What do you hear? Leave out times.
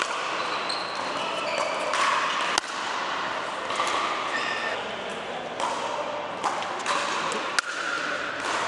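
Pickleball rally: sharp pops of paddles striking a plastic ball, with bounces, at irregular intervals over a steady background of talk and play from other courts.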